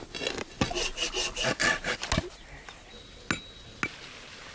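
Three sharp knocks of the back of an axe head striking a wooden stake, driving it into the ground. They follow a couple of seconds of scraping and rattling.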